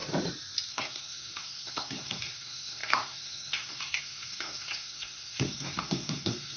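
Chicken spring rolls deep-frying in hot oil: a steady sizzle dotted with frequent short crackles and pops.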